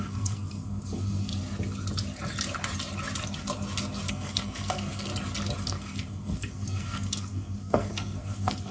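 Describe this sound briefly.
Wooden spoon stirring a thickening milk-and-flour sauce in a stainless steel saucepan: wet swishing with frequent light scrapes and taps against the pan, over a steady low hum.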